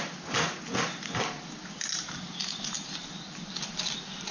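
Filleting knife cutting along the backbone of a slimy mackerel on a wooden board: a run of short, crisp cuts, two or three a second at first, then fewer and more irregular.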